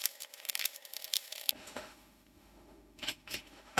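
Hot Wheels plastic blister package being cut open: a quick run of sharp crackling clicks for the first couple of seconds, then a few scattered clicks of the plastic and card.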